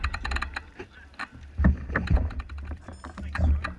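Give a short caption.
Road bikes rolling to a stop, heard through a handlebar-mounted camera.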